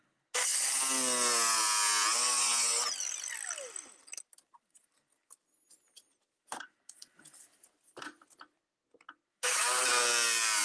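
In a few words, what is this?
power saw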